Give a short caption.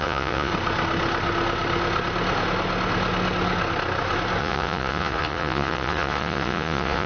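Diesel engine of a backhoe loader running steadily as it works, its note swelling and easing a little at times, with a steady higher whine above it.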